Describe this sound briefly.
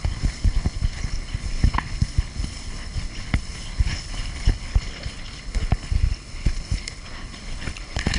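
Irregular knocks and clicks from handling a spinning rod and reel while landing a fish in a plastic kayak.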